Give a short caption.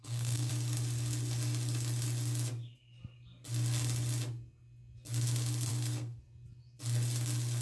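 Electric arc welder laying a series of short welds.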